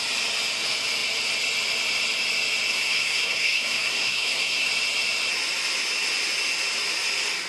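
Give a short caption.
Countertop blender switched on and running steadily at high speed, blending fruit, yogurt and ice into a smoothie.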